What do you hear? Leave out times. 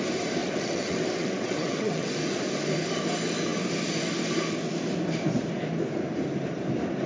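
An R68 subway car running, heard from inside the car: a steady rumble of wheels on rail.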